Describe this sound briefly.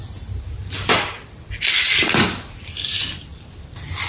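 Sequins and glitter shaken and tapped out of small plastic boxes onto slime in a glass dish, with plastic cases clicking.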